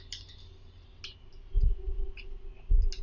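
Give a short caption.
Handheld gimbal grip and phone holder being handled and screwed together: scattered small clicks and ticks.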